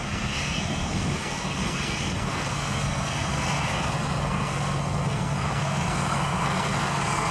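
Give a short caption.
Ryanair Boeing 737-800's CFM56 jet engines running at high power as the airliner rolls along the runway past the listener.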